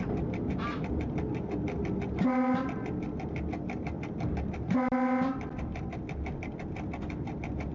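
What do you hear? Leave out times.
Diesel local train heard from the driver's cab, its engine and wheels running steadily on the rails, while the train horn sounds three short blasts.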